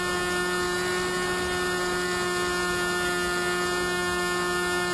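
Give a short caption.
NTM 3542 1250 kV brushless motor spinning a 10x4.7 propeller on a flying wing in flight, a steady whine with rushing air, heard from on board.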